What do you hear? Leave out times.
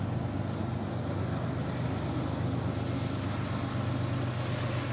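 Freight train passing, led by two BNSF diesel locomotives whose engines run at a steady pitch, with the rolling noise of the double-stack container cars throughout.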